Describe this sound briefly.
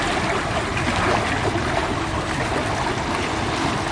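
Steady outdoor ambience: an even rushing noise of wind and water with no distinct events.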